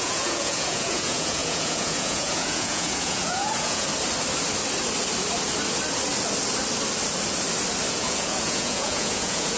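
Gizlikent waterfall, a tall narrow cascade, falling into its rocky pool: a steady rushing hiss of water that does not change.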